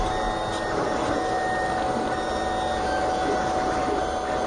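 Lulzbot TAZ 5 3D printer running a print: its stepper motors give short whining tones that change pitch every second or so, over a steady whir with one constant tone.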